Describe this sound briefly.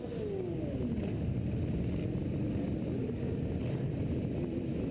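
Motorcycle engines running at low parade speed, the rider's own Yamaha XJ among a column of bikes, with a heavy low rumble on the helmet camera's microphone.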